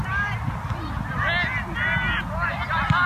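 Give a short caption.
A flock of geese honking.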